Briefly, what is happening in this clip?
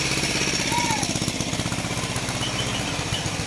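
A diesel engine running steadily with a low, even throb.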